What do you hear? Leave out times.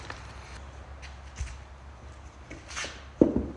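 Handling noise from a large rubber sand tire being lifted and turned by hand: four dull thumps with some rubbing.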